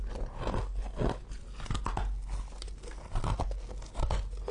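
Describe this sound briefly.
Repeated crunching bites and chewing of fluffy humidifier frost scraped from a freezer.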